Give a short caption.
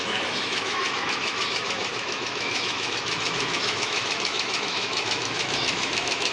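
Sewing machine head driven by a small Stirling engine, running steadily with a fast, even mechanical clatter as it stitches through a paper wrapper.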